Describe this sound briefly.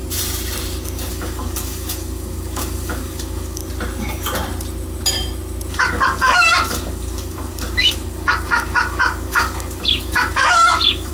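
Chicken clucking in a few short runs of quick clucks.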